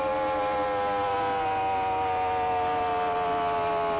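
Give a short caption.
Air-raid siren winding up from a low pitch to a steady wail. It holds the wail, sinks a little in pitch.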